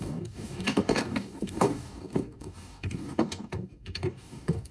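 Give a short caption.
Ratchet wrench with an extension clicking in quick runs while it turns the small 10 mm terminal nuts on a rusted golf cart solenoid.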